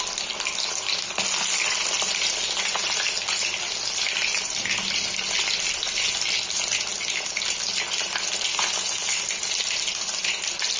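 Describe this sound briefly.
Katla fish steak coated in masala shallow-frying in hot oil in a kadai on a low flame: a steady sizzle with fine crackling throughout.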